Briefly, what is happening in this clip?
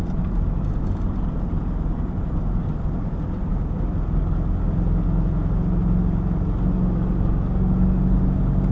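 Inside the cab of a UAZ Bukhanka van on the move.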